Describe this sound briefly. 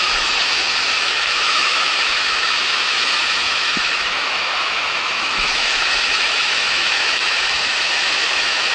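Steady rush of a river flowing over shallow, rocky riffles.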